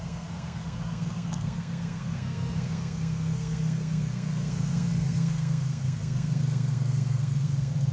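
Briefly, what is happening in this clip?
A motor engine running steadily and growing gradually louder.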